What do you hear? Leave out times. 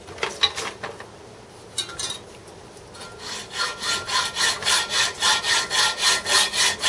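A few sharp clinks and knocks of a metal casting being handled and clamped in a steel bench vise.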